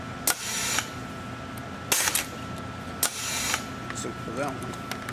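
Gorman Machine Hustler pull winder drawing 10-gauge copper wire through a toroid core with its pneumatic booster cylinder. There is a sharp click about half a second in and about four short hissing strokes, over a steady high hum.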